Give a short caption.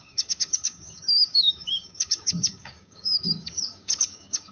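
Male crimson sunbird (konin) singing: a fast, high-pitched string of sharp, piercing notes, quick sweeping chirps and rattling trills, delivered in rapid bursts.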